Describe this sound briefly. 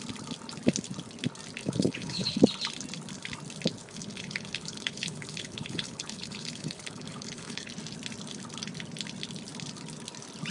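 Water that has collected in a Mako Pro Skiff's hull draining through the open transom drain, a thin steady stream splattering onto pavement.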